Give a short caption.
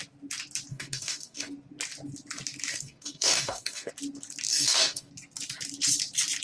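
Hands handling a metal card tin and the foil-wrapped pack of hockey cards inside it: an irregular run of sharp clicks, crinkles and rustles, with a faint steady hum underneath.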